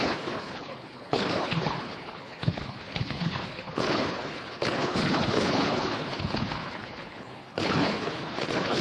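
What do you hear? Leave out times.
Starmine fireworks barrage: aerial shells launching and bursting in quick succession, a dense run of booms and crackle that hardly lets up.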